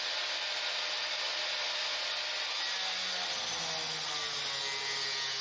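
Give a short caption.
Angle grinder cutting through steel tubing, its motor pitch dipping and rising as the disc bites.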